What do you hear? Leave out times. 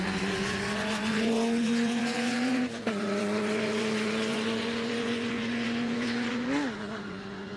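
Phil's Car rally buggy with its PRV V6 engine accelerating hard past.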